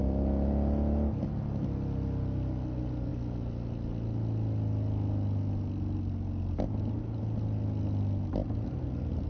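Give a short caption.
BMW R nineT Scrambler's 1170 cc boxer twin running through an Akrapovic exhaust while riding. The engine note climbs under throttle and drops back several times.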